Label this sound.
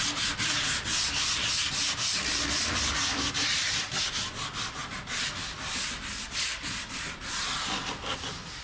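sandpaper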